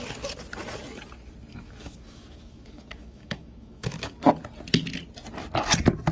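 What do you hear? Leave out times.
Handling of unboxing packaging: plastic wrapping rustling and cardboard scraping, with irregular small knocks and clicks.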